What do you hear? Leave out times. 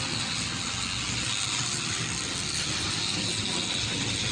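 Racing motorcycle engines running at speed around the circuit, a continuous drone with no single clear pass-by.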